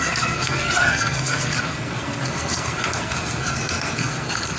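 A spoon stirring sugar into water in a ceramic bowl, with a quick run of small clinks and scrapes against the bowl as the sugar is dissolved into a syrup.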